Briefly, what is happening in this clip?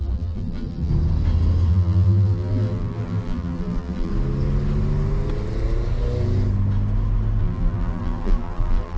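Car engines and exhausts heard from inside the cabin of a BMW E46 325i while following a loud Audi S3: steady engine and road noise.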